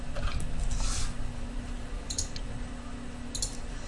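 A few scattered clicks in small clusters from computer keys and mouse buttons being pressed.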